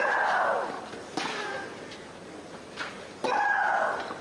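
Tennis ball struck back and forth in a baseline rally: four sharp racket hits, roughly one to two seconds apart. Two of the hits are each followed by a player's drawn-out, falling grunt.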